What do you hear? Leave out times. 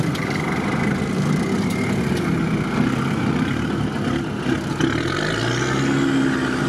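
Off-road 4x4's engine running steadily as it drives slowly along a muddy track.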